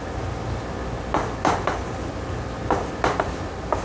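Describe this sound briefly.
Chalk on a blackboard: sharp, irregular taps and short strokes as characters are written and circled, coming in small clusters with pauses between.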